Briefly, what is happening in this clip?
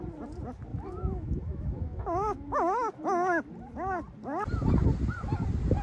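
Month-old puppies whimpering and yelping in many short calls, coming in bunches; they are hungry and waiting for their mother to nurse them.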